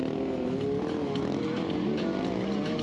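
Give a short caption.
Sportbike and sport ATV engines revving hard during stunt riding.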